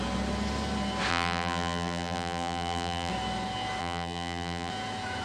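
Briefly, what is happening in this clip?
Volvo L60F wheel loader's diesel engine running steadily.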